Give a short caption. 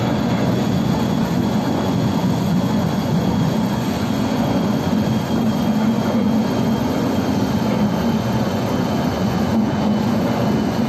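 Astra IVA metro train running through a tunnel, heard from inside the car: a steady, loud rolling rumble of wheels on rail.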